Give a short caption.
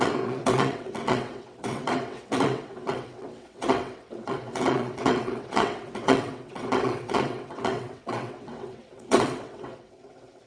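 Wooden spatula stirring and scraping a thick spice paste in a stainless steel kadai.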